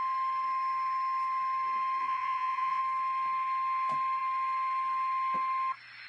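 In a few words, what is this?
alert tone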